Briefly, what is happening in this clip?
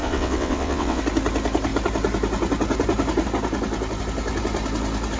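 Turbine helicopter running, a steady engine hum under a fast, even beat of the rotor blades.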